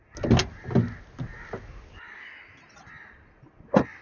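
Car rear door and a woman getting into the back seat: a couple of short knocks in the first second, rustling as she settles, then the door shutting with a sharp click right at the end.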